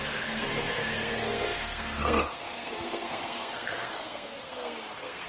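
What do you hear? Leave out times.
Electric drill in a drill stand boring into solid wood with a flat spade bit, over the steady running of a shop vacuum.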